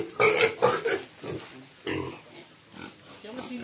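Pigs squealing as one is held and handled by hand, loudest in about the first second, then quieter.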